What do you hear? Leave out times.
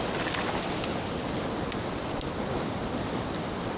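Steady loud rushing of wind on the microphone.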